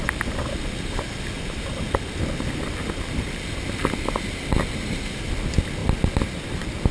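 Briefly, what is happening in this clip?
Wind rumbling on the microphone, with irregular sharp clicks and knocks.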